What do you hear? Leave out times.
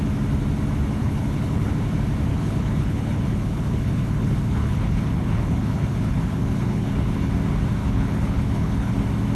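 Inside a British Rail Class 150 Sprinter diesel multiple unit under way: the underfloor Cummins diesel engine drones under load over the rumble of the wheels on the track.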